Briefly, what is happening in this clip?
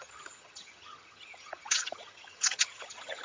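A few small, sharp knocks and clicks from a wooden rowboat over a quiet lakeside background.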